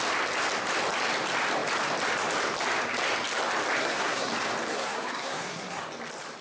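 Audience applauding, steady at first and fading out over the last couple of seconds.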